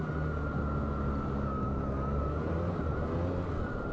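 Polaris Big Boss 6x6 ATV's engine running steadily while riding along a trail, with a steady high whine above the engine note.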